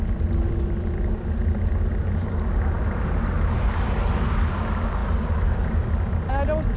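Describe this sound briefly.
Loud, steady low rumble of wind on a GoPro microphone riding on a moving recumbent trike, with road noise beneath it. A woman's voice speaks in short stretches, half buried in the rumble.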